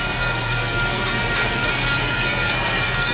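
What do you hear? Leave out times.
Freight train of tank cars rolling past close by, its steel wheels squealing with steady high-pitched tones over the rumble and clatter of the cars.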